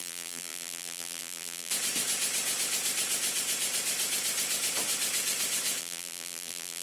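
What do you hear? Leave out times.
Circa-1896 single-cylinder slide-valve model steam engine running on compressed air, with a steady hiss and a rapid, even exhaust beat. It runs smoothly without knocking, its valve timing set so that early admission of the air cushions the reciprocating parts.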